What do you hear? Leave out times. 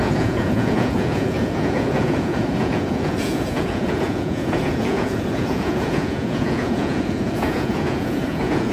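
Freight train wagons rolling past at speed: a steady rumble of steel wheels on rail with scattered clicks and clatter from the rail joints.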